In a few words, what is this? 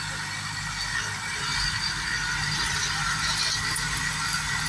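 tractor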